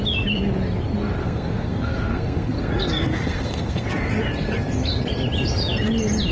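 Small birds chirping and twittering in short bursts, near the start, in the middle and again near the end, over a faint, steady outdoor background.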